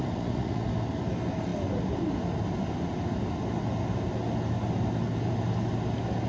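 Steady cabin noise of a Boeing 777 taxiing: the jet engines running at low power, heard through the fuselage as a constant low hum and rumble.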